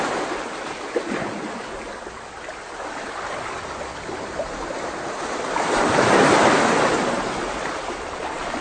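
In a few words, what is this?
ocean waves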